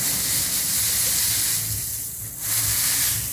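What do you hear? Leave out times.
Dry rustling and rattling of a bundle of dried sesame plants being shaken upside down over a tarp to knock the seeds out of the pods, in two long swells.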